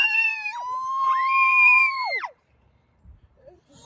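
High-pitched screams of delight from riders on a spinning playground merry-go-round: one long held scream runs into a second, with a higher voice joining in. All break off with a falling drop about two and a half seconds in.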